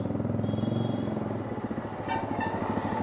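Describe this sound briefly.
Road vehicle running on a town street: steady engine and road noise.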